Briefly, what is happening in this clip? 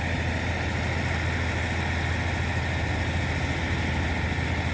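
Massey Ferguson tractor's diesel engine running steadily while its hydraulics tip a trolley loaded with sand.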